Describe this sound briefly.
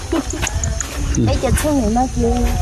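A goat bleating.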